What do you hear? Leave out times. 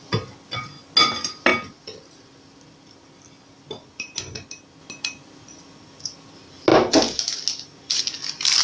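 Metal wire whisk clinking and scraping against a glass mixing bowl of chocolate cake batter topped with flour. A few light clinks come first.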